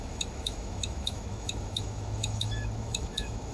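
A tiny micro switch clicking faintly as its metal lever is pressed and released by finger, about three clicks a second. The cleaned switch is now clicking in and out as it is supposed to.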